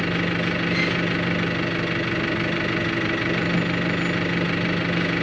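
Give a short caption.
Tractor diesel engine idling steadily, heard from inside the cab.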